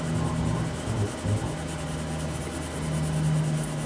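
Colored pencil rubbing faintly on paper in small circular strokes, blending green shading, over a faint low hum.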